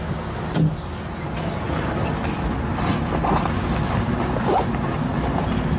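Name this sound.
ambience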